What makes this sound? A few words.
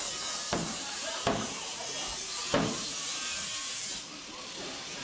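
hiss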